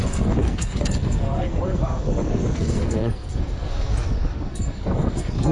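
Wind rumbling on the camera microphone, with scattered clicks and knocks as a hooked bass is brought to the boat and lifted out by hand.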